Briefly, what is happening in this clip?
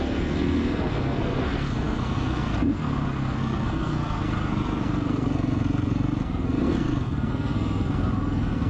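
Husqvarna FE350 single-cylinder four-stroke dirt bike engine being ridden, its pitch rising and falling again and again as the throttle opens and closes.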